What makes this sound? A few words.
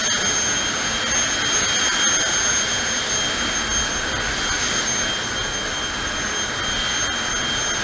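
jet engine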